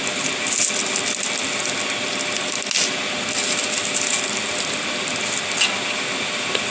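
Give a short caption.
Campfire in a steel fire pit crackling, with sharp pops in clusters, over a steady rushing-water hiss.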